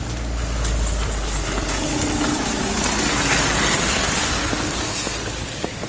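A vehicle passing on a wet road: tyre hiss swells to a peak about halfway through and fades away, with a few light footsteps near the end.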